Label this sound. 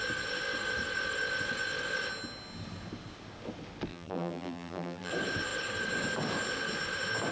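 telephone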